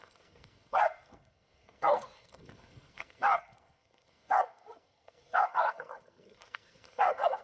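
Boston terrier barking repeatedly: about six sharp barks roughly a second apart, the later ones coming in quick pairs.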